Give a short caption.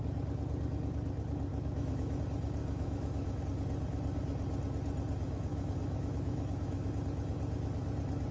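1982 GMC pickup's carbureted engine running steadily, its revs rising and falling a few times as the throttle is worked by hand at the Edelbrock carburetor.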